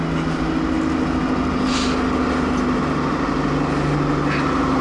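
City bus engine running with a steady low hum that grows louder, with a few short faint hissy sounds over it.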